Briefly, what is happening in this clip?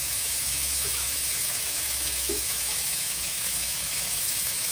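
Chopped red onions sizzling in very hot oil in a ceramic-coated wok.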